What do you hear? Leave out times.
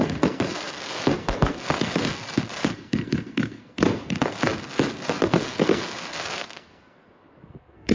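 Noi-Z Evolution 30 mm fireworks compound firing shot after shot in quick succession, a dense string of launches and bursts.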